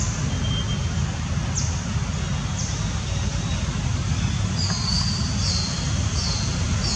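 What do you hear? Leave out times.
Outdoor ambience.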